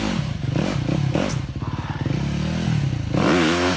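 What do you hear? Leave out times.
Dirt bike engine revving hard in repeated throttle bursts under load as it claws up a steep rocky climb, the pitch rising and falling several times.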